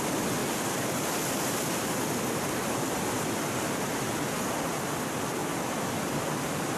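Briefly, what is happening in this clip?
Strong wind and rough sea surf.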